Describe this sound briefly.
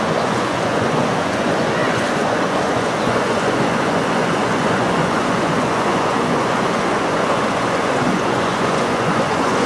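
Shallow rocky stream running.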